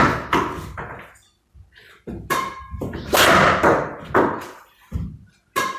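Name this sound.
badminton racket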